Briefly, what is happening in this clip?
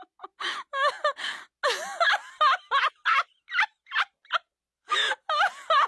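A baby laughing and giggling in quick, high-pitched bursts with short breaths between them.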